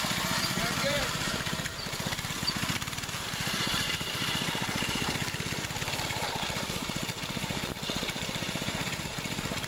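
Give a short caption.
A go-kart's small gasoline engine running steadily with a rapid, even putter as the kart is driven around.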